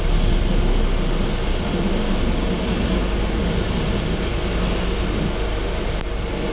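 Car engine idling, heard from inside the cabin as a steady low rumble, with a single sharp click about five and a half seconds in.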